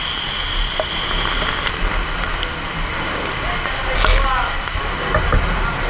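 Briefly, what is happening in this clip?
Fire hose spraying water, a steady hiss.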